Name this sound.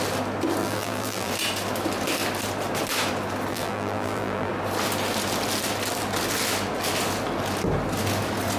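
plastic bag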